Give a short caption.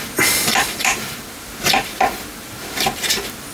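Knife trimming short-crust pastry around the rim of a pie dish: about a dozen light, irregular clicks and scrapes as the blade cuts along and knocks against the dish edge.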